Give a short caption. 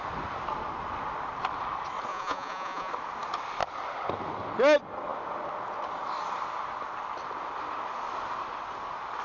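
Ice hockey game heard from on the ice: a steady hiss of skating with scattered clicks of sticks and puck, and players shouting to each other now and then.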